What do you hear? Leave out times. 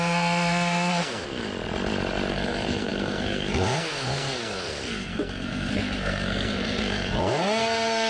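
Stihl chainsaw cutting through a pine trunk: the engine revs up to full throttle in two long bursts.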